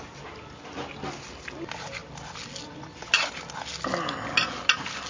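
Scattered clinks and knocks of steel plates and hands as people eat rice by hand, the sharpest a little past three seconds in. A short voice-like call is heard about four seconds in.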